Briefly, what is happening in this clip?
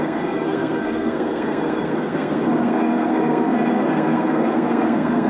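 Truck-mounted borewell drilling rig running steadily while drilling, a loud machine drone with steady humming tones.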